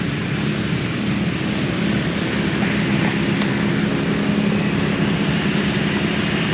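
A steady engine hum with a hiss over it, slowly swelling and then easing a little.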